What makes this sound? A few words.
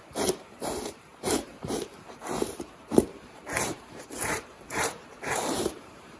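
fleshing knife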